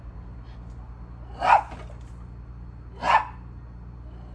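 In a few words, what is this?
dog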